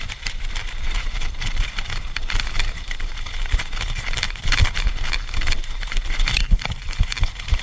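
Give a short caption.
Mountain bike rolling downhill on a dirt trail, heard from a chest-mounted camera: continuous tyre noise and rattling of the bike over the bumps, with wind buffeting the microphone.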